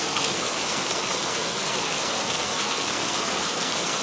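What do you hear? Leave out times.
A steady, even hiss with no strokes or breaks.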